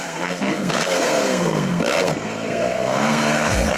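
Dirt bike engine revving, its pitch falling and rising several times, with a few sharp clacks.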